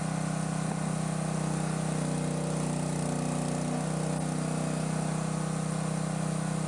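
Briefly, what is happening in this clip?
Small gasoline engine of a portable water pump running steadily while it pumps water out of a swamped boat.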